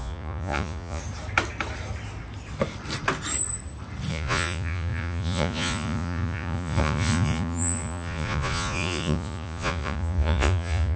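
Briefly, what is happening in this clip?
Kitchen knife chopping raw beef heart into cubes on a wooden cutting board: irregular knocks of the blade against the board.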